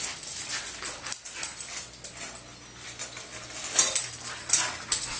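A golden retriever puppy and another dog nosing at a stainless steel dog bowl: a run of irregular metallic clinks and knocks, busiest and loudest in the second half.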